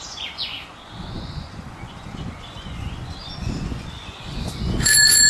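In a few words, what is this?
bicycle bell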